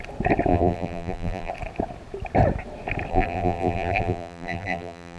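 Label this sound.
metal detector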